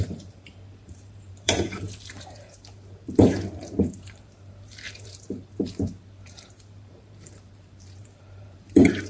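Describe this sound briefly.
Metal fork clinking and scraping against a ceramic baking dish as chunks of boiled cauliflower and cheese are stirred together.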